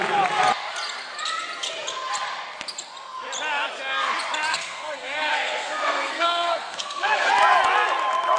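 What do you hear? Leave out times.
Live basketball game sounds in a large, sparsely filled arena.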